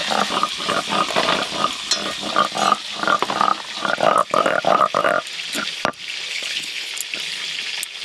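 Wet, cut pointed gourd pieces clattering in steel bowls as they are handled by hand, over a steady sizzle of fish frying in oil. The clattering stops about two-thirds of the way through, leaving the sizzle, and a single sharp knock follows soon after.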